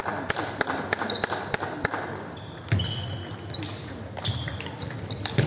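Table tennis ball bouncing in a quick even rhythm, about three a second. From about three seconds in, louder single knocks come over a second apart as a rally is played, with shoes squeaking on the sports-hall floor.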